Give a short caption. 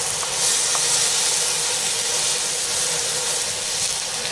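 Leafy greens sizzling as they fry in a black iron wok over a wood fire, stirred with a wooden stick.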